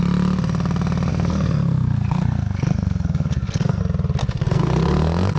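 Quad (ATV) engine running and revving, its pitch rising and falling, with a stronger rev about four and a half seconds in.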